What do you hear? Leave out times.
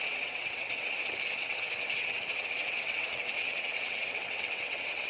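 Kidney beans and spice paste sizzling steadily in hot mustard oil in a kadai, frying until the oil separates.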